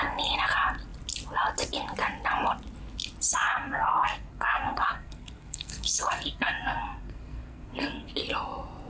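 Close-miked chewing of raw salmon sashimi, with sharp wet clicks and mouth smacks. Short soft whispers come in between the mouthfuls.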